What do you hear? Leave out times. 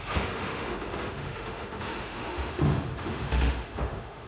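Knocks, thumps and clatter of a tyre and alloy wheel being handled by hand beside a tyre changer, over a steady background hum.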